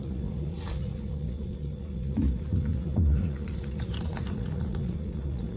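Soaked dried mushrooms lifted out of their soaking water by hand: faint drips and small splashes, with two soft knocks about two and a half and three seconds in.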